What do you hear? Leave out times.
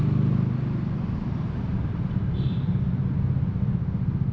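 Street traffic and road noise heard while driving: vehicle engines running and tyre noise, steady throughout.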